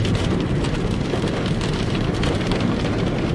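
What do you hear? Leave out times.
Heavy thunderstorm rain beating on a car's roof and windscreen, a dense patter of hard drop hits.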